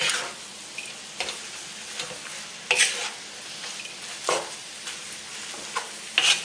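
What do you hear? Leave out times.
Wooden spatula stirring and tossing noodles in a metal wok.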